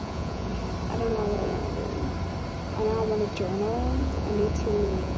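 A voice talking in short, indistinct phrases over a steady low rumble.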